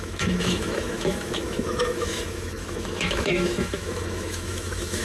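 Hard lobster and crab shells knocking and clicking against a metal pot as the shellfish are handled, with a handful of scattered knocks, the sharpest two about three seconds in, over a low steady hum.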